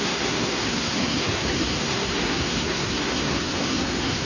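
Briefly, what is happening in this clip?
Waterfall: a steady, even rush of falling water that holds without a break.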